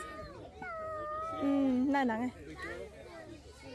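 Children's and adults' voices at close range, with one long, held call through the middle.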